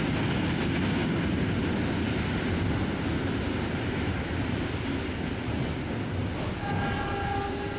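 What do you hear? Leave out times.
Freight train of tank wagons rolling away along the track: a dense rumble of wheels on rail that fades steadily.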